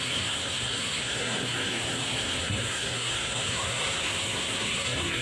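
Steady hiss of water spraying from a hose during a vehicle wash, with a couple of brief low thumps about halfway through and near the end.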